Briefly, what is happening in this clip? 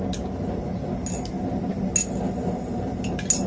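A few sharp, irregular metal clinks and taps as tongs and a hot steel bar knock against a steel swage block, some with a brief high ring, over a steady low background hum.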